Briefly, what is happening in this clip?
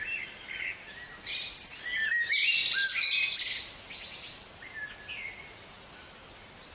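Wild songbirds singing and chirping, in quick high-pitched warbling phrases that come in bouts with short lulls between them.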